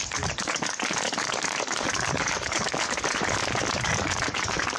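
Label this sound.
applause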